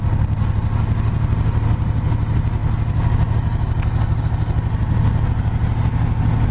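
Chevrolet S-10 Blazer's rebuilt V6 engine running steadily, heard from inside the cab, with a low, pulsing exhaust note. The exhaust is raspy from a bashed muffler that the owner says needs replacing.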